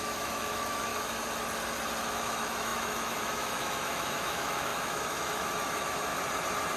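John Deere 8R410 tractor's diesel engine idling steadily.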